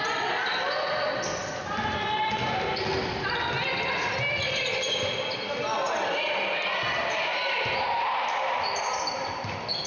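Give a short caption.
A basketball bouncing on a wooden gym floor during play, with voices calling out, echoing in a large sports hall.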